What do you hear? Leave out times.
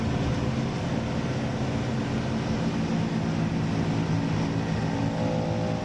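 Coach bus engine running steadily under way, heard from inside the cabin over constant road and tyre noise, its pitch shifting a few times as the bus drives fast.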